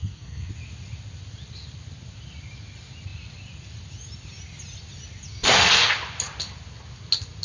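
A single shot from a traumatic pistol firing a gunpowder-driven rubber ball, about five and a half seconds in, with a short echo after it. A few light clicks follow.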